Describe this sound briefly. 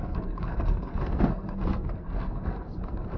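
Suzuki X-90's 1.6-litre four-cylinder petrol engine revving up as the car pulls away onto a rough, rutted track.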